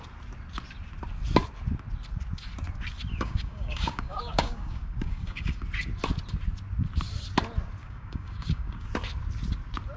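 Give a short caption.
Tennis rally on a hard court.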